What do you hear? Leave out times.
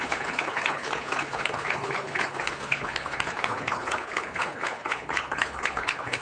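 A room of people applauding.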